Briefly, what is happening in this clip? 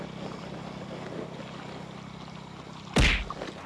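A fishing rod swung hard in a cast.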